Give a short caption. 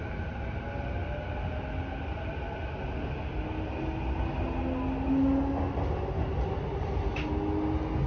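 Interior running sound of a JR E233-7000 series electric train with a Mitsubishi IGBT VVVF inverter as it pulls away and accelerates. The inverter and traction-motor whine climbs in pitch in several rising tones over the rumble of wheels on rail, getting gradually louder.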